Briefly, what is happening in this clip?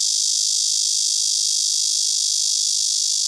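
Cicadas singing: a loud, steady, high-pitched buzz.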